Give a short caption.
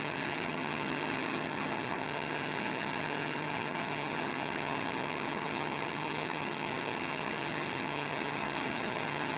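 Airliner jet engines idling on the ramp: a steady, even rush with a thin high whine, from a Boeing 737-800's CFM56 engines at taxi idle.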